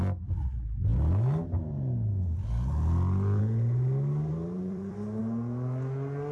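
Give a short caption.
BMW E92 coupe's tuned exhaust, the stock system split into dual outlets with Akrapovic tips, as the engine is revved.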